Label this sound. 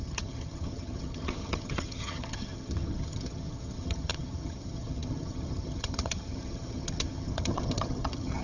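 campfire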